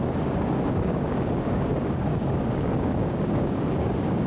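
Motorboat running steadily at towing speed, its engine drone mixed with rushing water from the wake and wind buffeting the microphone.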